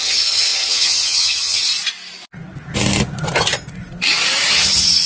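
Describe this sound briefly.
Handheld angle grinder with a cutting disc cutting steel plate, a loud, hissing grind in two long runs with a short break between them. Before it, quieter arc-welding crackle and a few taps.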